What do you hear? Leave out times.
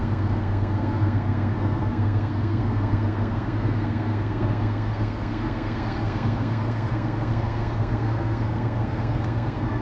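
Steady engine drone and road noise from a vehicle cruising at highway speed, with a constant low hum.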